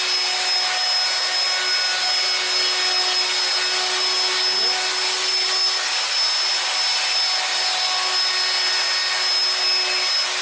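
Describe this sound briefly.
An electric power tool motor running steadily: a constant high whine over a rushing noise, with no pauses or changes in load.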